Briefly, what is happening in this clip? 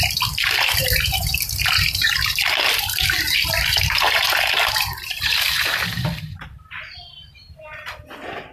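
Water running from a tap and splashing as cucumbers are washed by hand in a plastic basin.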